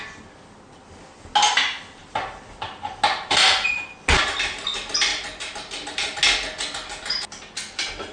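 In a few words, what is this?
engine crane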